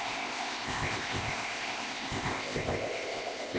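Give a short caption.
N700A Shinkansen train running past and away along the track.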